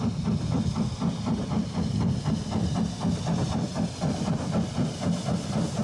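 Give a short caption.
LMS 'Jinty' 0-6-0 tank locomotive working hard under steam: a steady rhythm of exhaust chuffs over a continuous hiss of steam, getting louder as the engine draws near and passes with its coaches.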